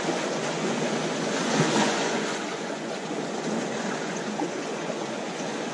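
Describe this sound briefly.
Calm sea washing against a rocky, pebbly shore: a steady hiss of small waves.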